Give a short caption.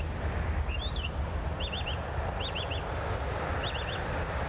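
Steady low rumble of interstate highway traffic with wind noise.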